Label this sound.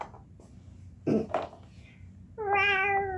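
voice imitation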